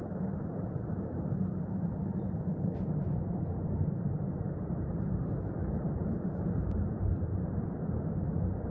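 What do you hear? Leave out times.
Steady, deep roar of a natural gas pipeline fire, gas burning from the ruptured line without a break.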